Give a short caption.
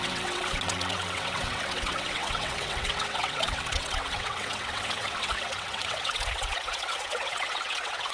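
Shallow rocky mountain stream trickling and burbling steadily over stones.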